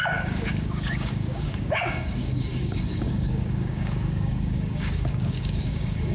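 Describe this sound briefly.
A dog barking.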